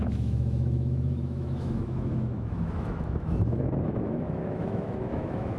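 Pickup truck engine accelerating, heard from inside the cab, its note climbing steadily through the second half, with the intake sound of its air filter.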